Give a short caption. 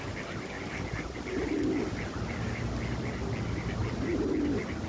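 Birds calling.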